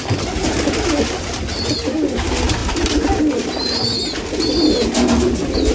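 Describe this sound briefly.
A flock of domestic pigeons cooing together in a loft, many overlapping low burbling coos without a break.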